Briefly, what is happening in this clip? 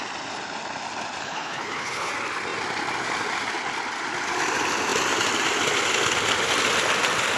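Water gushing steadily from a tube-well delivery pipe into a concrete tank and splashing.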